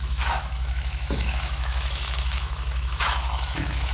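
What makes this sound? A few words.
stir-frying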